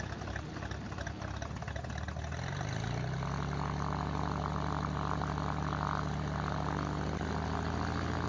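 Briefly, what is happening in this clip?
Cessna 205's six-cylinder Continental IO-470 engine and propeller running at taxi power.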